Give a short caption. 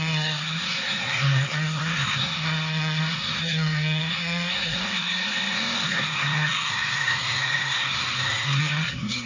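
Dremel rotary tool with a cutting wheel grinding off the rounded-off bolts on a K24 turbo's wastegate.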